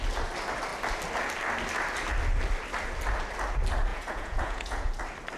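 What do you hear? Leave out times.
Congregation applauding.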